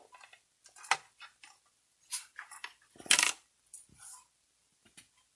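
A clear plastic soda bottle being handled: light crackles and taps of the plastic under the fingers, with a dry stalk inside rubbing against it. There is a louder rustle at the start and another about three seconds in.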